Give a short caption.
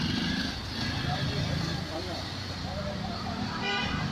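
Road traffic with vehicle horns honking repeatedly.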